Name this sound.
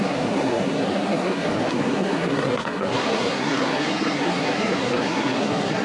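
water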